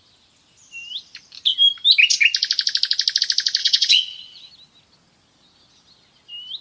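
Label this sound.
songbird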